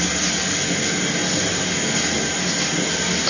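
Pot of water boiling on the fire, a steady hiss, with one faint tick near the end.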